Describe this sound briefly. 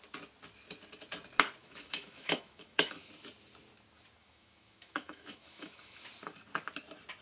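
Needle-nose pliers clicking and scraping against the steel spring and shaft beside the clutch of a Derbi Euro 3 engine while a return spring is pulled into place.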